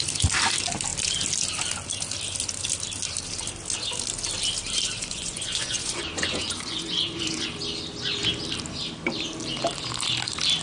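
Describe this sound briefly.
Water pouring from a plastic watering can onto plants and soil in a planter.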